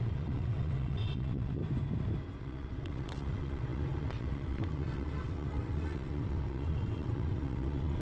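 Road noise heard from inside a moving car: a steady low rumble of engine and tyres in city traffic. It drops a little in loudness about two and a half seconds in.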